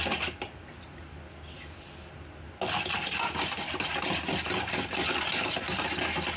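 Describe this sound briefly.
A few sharp taps as an egg is cracked.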